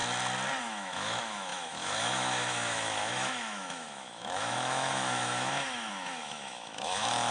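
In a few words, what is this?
chainsaw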